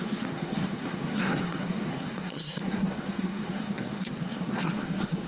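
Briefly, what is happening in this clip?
Spinning rod and reel being worked while lure fishing.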